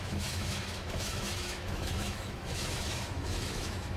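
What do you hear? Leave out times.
Coal cars of a Union Pacific freight train rolling past at close range: a steady rumble and clatter of steel wheels on the rails.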